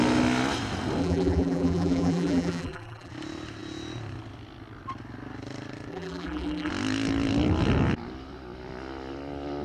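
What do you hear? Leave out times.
Off-road rally motorcycle and quad engines revving up and down.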